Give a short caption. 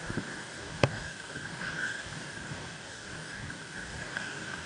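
Steady wash of wind and surf on the microphone.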